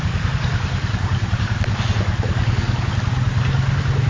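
ATV engine running steadily, with one short click near the middle.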